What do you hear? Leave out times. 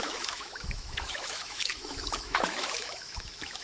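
Kayak paddling: the blades of a double-bladed paddle dipping and pulling through river water, with irregular splashes and drips and the light knocks of the paddle against the inflatable kayak.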